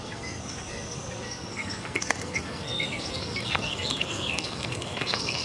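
Several small birds chirping and calling over a faint, steady outdoor background, with a few scattered faint clicks.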